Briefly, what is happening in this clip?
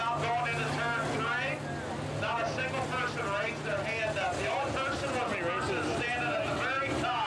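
Several dirt-track sport modified race car engines running at low revs in a slow-moving pack, a steady low hum, with spectators talking close by.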